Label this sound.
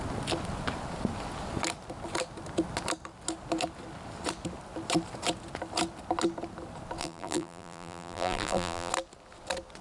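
knife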